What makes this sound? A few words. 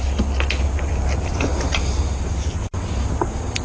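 hand tools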